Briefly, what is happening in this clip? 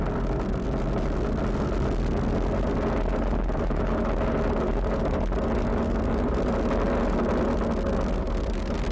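Falcon 9 rocket's first stage, nine Merlin 1D engines, rumbling steadily in ascent, heard from far off on the ground.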